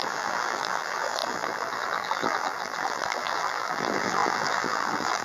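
Small lake waves lapping and washing up onto a sandy shore, a steady hiss with a few light clicks scattered through.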